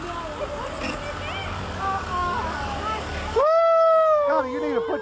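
Outdoor parade noise: a steady low rumble from a passing truck towing a float, with scattered shouting voices. About three and a half seconds in it cuts to a long drawn-out yell that falls slowly in pitch, followed by shorter shouts.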